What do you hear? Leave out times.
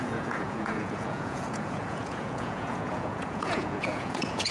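Tennis being played on an outdoor hard court.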